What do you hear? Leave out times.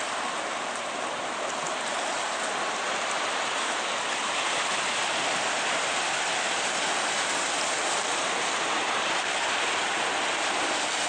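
Sea surf washing, with wind on the microphone.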